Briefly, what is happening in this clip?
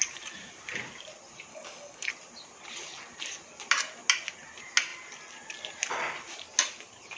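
Close-up eating sounds: wet chewing and lip smacks with sharp, irregular clicks, including a spoon tapping on a ceramic plate.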